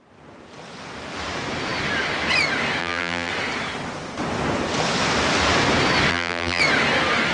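Sea surf: a steady wash of waves fading in from silence, with short high chirps about two and a half seconds in and again near the end.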